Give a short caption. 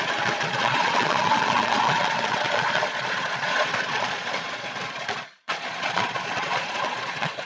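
Table-mounted wood router running under a dust-extraction hose while a wooden workpiece is fed past the cutter: a loud, steady machine noise.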